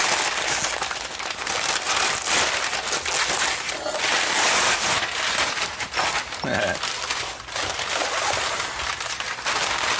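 Loud, continuous crinkling and rustling of packing paper as a parcel is unwrapped by hand.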